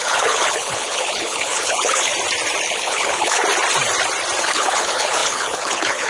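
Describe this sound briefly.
Shallow stream water trickling and running steadily, with a few splashes as hands and legs move through it.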